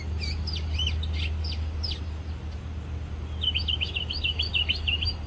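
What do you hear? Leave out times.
Small birds chirping in quick runs of short high notes, in several bouts with short pauses between them, over a steady low rumble.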